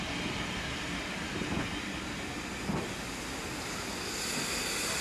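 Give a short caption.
Steam train running slowly past: a steady rumble from the coaches with a couple of wheel knocks on the rail joints.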